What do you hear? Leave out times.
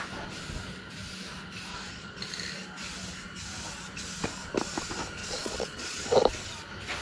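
Aerosol spray can hissing as paint is sprayed in passes, with short breaks in the spray. A few light clicks and knocks come through.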